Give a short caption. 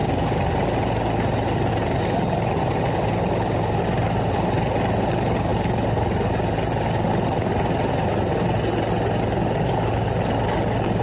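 Rescue helicopter hovering low overhead, its rotor and engine making a loud, steady drone with a low hum underneath.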